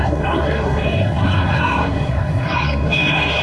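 High-pitched voices calling and shouting out across the field, several drawn-out calls in a row, over a steady low background hum.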